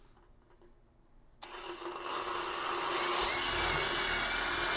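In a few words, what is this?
drill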